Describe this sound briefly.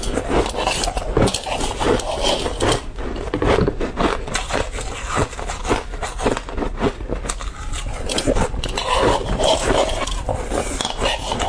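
Crushed ice being chewed close to a clip-on microphone: dense, rapid crunching and crackling that goes on without a break.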